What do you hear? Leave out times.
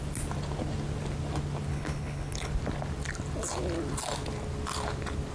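Close-miked chewing and crunching of a mouthful of sticky rice dipped in green papaya salad (som tam): wet crunches and mouth clicks at an uneven pace.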